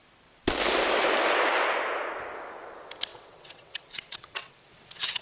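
A single unsuppressed shot from a heavy-barreled .308 bolt-action rifle, a sharp crack about half a second in followed by a long echo that fades over about two seconds. Then a run of short metallic clicks as the bolt is worked.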